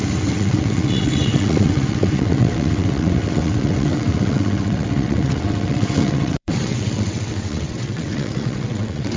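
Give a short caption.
Engine and road noise of a moving car, heard from inside the cabin.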